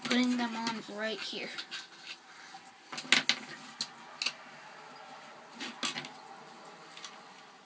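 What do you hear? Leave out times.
Plastic Lego pieces being handled and pressed onto a Lego baseplate: a handful of sharp, separate clicks and snaps spread through, with light rustle of handling between them.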